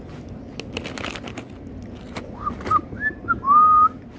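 Crinkling of a clear plastic bag of zip ties being handled, followed near the end by a short whistled phrase: a few quick chirp-like notes, then one longer note that slides up and holds.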